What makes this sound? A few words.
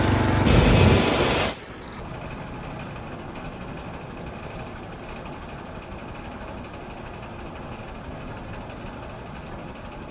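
tractor engine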